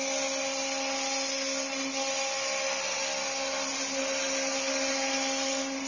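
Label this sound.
drilling machine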